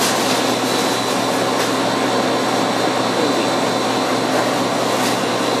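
Steady whooshing hiss of ventilation or air-conditioning fans, with a low steady hum and a faint thin whine.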